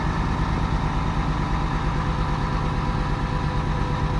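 A 2002 Oldsmobile Bravada's 4.2-litre Vortec inline-six idles steadily while the built-in load-leveling air compressor runs, pumping up the rear air shocks so that the back end rises.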